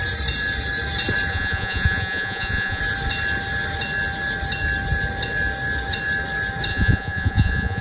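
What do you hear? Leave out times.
G-scale Santa Fe NW-2 model diesel switcher pulling hopper cars along garden-railway track.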